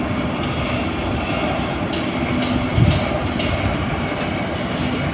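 Steady outdoor rumble and hiss with a faint machine hum that comes and goes, and a dull thump about two and a half seconds in.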